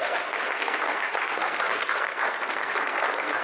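Audience applauding: steady clapping from a roomful of people.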